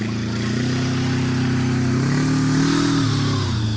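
Small ride-on garden tractor engine running under load as it tows a sailing boat on its trailer through mud; it revs up about two seconds in, then drops back near the end.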